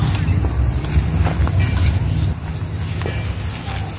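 Hands firming loose, dry soil around a newly planted sapling: soft, irregular scrapes and pats of earth, over a low rumble.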